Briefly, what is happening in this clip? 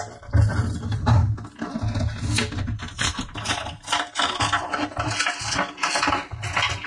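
Crinkling and crackling of a plastic blister pack and a small clear plastic bag being handled and torn open.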